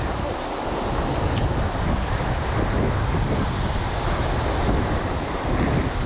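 Strong wind buffeting the microphone, over ocean surf breaking against the rocky cliff base.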